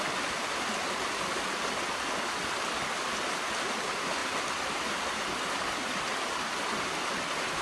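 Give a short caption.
Steady rushing noise with no pitch, like running water.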